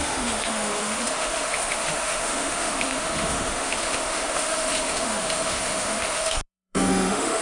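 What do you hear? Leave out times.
Raw-banana pakoras deep-frying in hot oil in a kadhai: a steady sizzle with many small crackles and pops.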